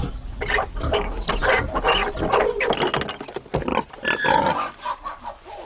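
A domestic pig grunting repeatedly in a run of short, rough calls that thin out near the end.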